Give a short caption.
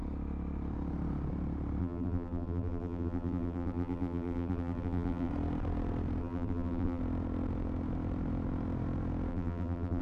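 Suzuki DR-Z400SM's single-cylinder four-stroke engine accelerating hard.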